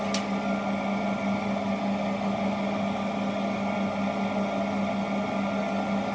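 A steady low hum with a light hiss, unchanging throughout, with one brief click shortly after the start.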